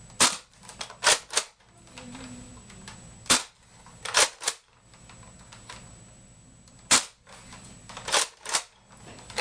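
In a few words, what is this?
toy dart gun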